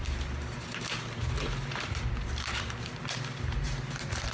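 A courier mailer package being torn open by hand: scattered crinkles and tearing crackles.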